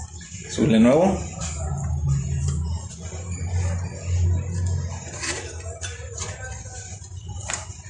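A plastic light lens and its rubber gasket being handled: a few sharp clicks of plastic, mostly in the second half, over a low steady hum. About half a second in, a short voiced groan or word.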